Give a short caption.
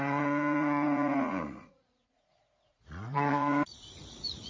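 Cattle mooing.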